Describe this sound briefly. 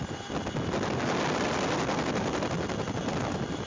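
Boeing CH-47 Chinook's twin rotors and turbine engines running loud during takeoff and climb, heard from inside the cabin, with a steady whine over the rotor noise. The level swells and eases a few times as the helicopter climbs.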